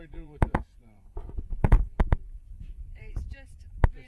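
Indistinct talk from people nearby, with a few sharp knocks and bumps about half a second and two seconds in.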